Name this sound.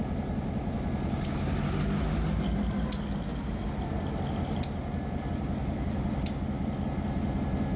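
diesel locomotive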